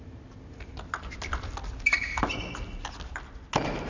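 Table tennis rally: the celluloid ball is struck back and forth, a quick run of sharp ticks of ball on bats and table starting about a second in, with a short high squeak about two seconds in and a harder knock near the end.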